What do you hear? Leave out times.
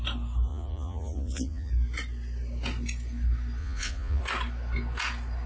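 Metal spatulas tapping and scraping on a frozen ice cream sheet on the stainless steel cold plate of a rolled-ice-cream pan.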